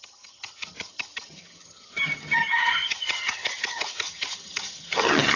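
Coarse black firework-powder granules trickling out of a paper shell tube and pattering onto a wooden tabletop as many small ticks, with a louder rush of pouring near the end. A rooster crows loudly about two seconds in, the loudest sound here.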